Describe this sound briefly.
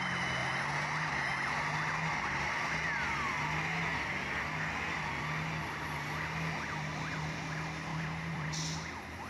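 Heavy vehicle engines running, with street traffic noise and many sharp clicks, slowly getting quieter.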